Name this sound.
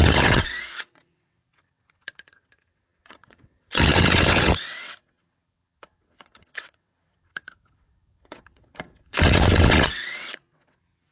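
impact wrench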